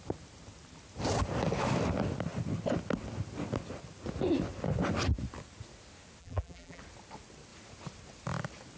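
Handling noise from a handheld camera: a busy run of knocks, clicks and rustling in the first half, then a few scattered clicks and rubbing as the camera is pressed against fabric.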